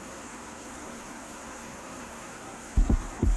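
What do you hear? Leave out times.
Waterfall rushing steadily.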